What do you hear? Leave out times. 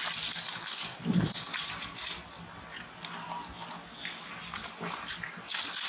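Young macaques squealing and screeching in repeated high-pitched bursts as they wrestle, with dry leaves rustling under them. The cries come in three clusters.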